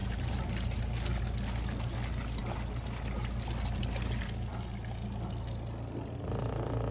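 Kuppet portable washing machine running: a steady motor hum under the splash and churn of water in the wash tub. The hum grows louder about six and a half seconds in.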